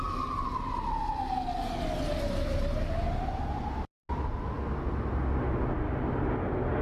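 Emergency vehicle siren wailing, its pitch slowly rising and falling, over a steady low rumbling noise. The sound cuts out for a split second about three and a half seconds in, after which the siren holds a steadier, fainter note under the rumble.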